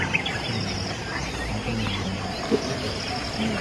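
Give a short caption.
Forest ambience.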